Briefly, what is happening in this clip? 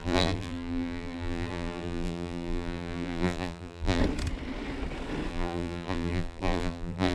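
Mountain bike riding down a dirt trail. Tyres rumble over the ground and the bike rattles.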